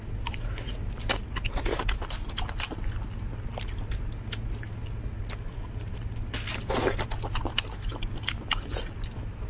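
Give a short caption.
Close-miked eating of pan-fried prawns: irregular biting, chewing and crackling of the shells as they are pulled apart and bitten, over a steady low hum.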